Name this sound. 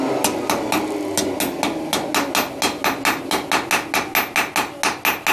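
hammer on anvil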